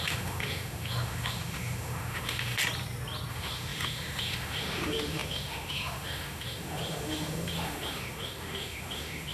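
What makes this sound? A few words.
bird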